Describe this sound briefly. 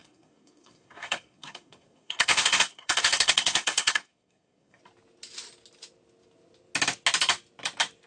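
Cordless impact driver hammering in short rapid bursts on the stairs' pivot bearing mounts, among scattered clicks and knocks of handling.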